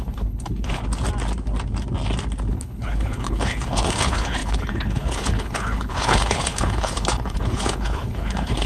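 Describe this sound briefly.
Plastic poly mailer bag being ripped open and crinkled by hand: a dense, continuous run of crackles and rustles over a steady low rumble.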